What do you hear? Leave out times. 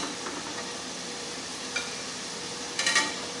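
Steady sizzle of potato fries frying in hot oil in a wok.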